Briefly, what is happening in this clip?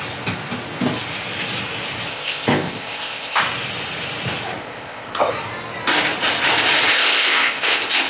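Small ice-maker cubes clattering into a plastic tumbler in several rattling bursts, after two sharp knocks.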